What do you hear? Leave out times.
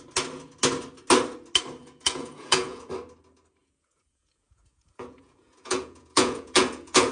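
Hammer blows on the steel sheet metal of a Power King garden tractor's body, worked against a dolly to straighten dents.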